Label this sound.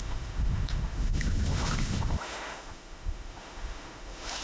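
wind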